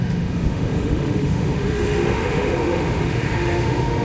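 A motor vehicle's engine running steadily close by, a continuous hum with a low rumble underneath.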